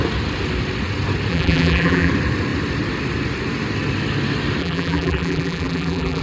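An SUV towing a small boat on a trailer moving slowly at low speed: engine running and tyres rolling on asphalt, a little louder about one and a half seconds in.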